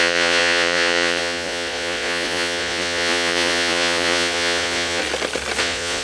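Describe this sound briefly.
Gravel pouring out of a machine's bucket into a drain trench.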